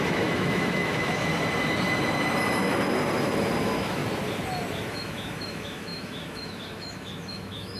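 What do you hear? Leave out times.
Southern Class 377 electric multiple unit running slowly into the platform and braking. It rises to a loud rumble of wheels and motors with a falling whine and a steady high-pitched tone.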